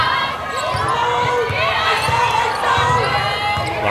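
Basketball being dribbled on a hardwood court, repeated bounces under a steady background of voices in the gym.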